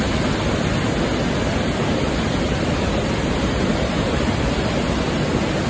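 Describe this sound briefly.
Savica waterfall rushing steadily: a loud, even wash of falling water that does not change.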